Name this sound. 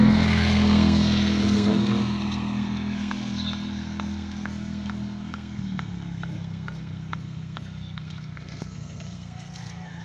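rooster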